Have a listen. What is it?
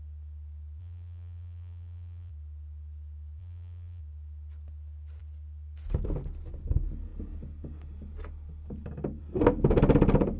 Sound effects > Animals
Cat-flap 3
Subject : A cat flap. it's in between two other doors/cat flaps the cats need to go though. Date YMD : 2025 September 04 Location : Gergueil 21410 Bourgogne-Franche-Comté Côte-d'Or France. Hardware : DJI Mic 3 TX. Onboard recorder "Original" / raw mode. Weather : Processing : Trimmed and normalised in Audacity.
Dji-mic3, cat, omni, 21410, cat-flap, France